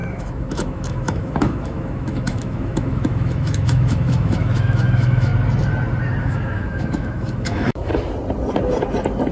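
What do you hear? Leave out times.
Small precision screwdriver clicking and scraping as it turns out tiny screws from a toy drone's plastic body, with several drawn-out animal calls in the background.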